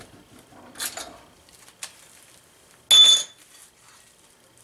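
Pieces of aluminum sheet clinking and rattling as they are handled, with a few light clicks, then a loud metallic clank with a brief high ringing about three seconds in.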